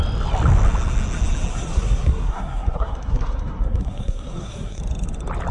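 Wind buffeting the microphone in a steady low rumble, over shallow water lapping.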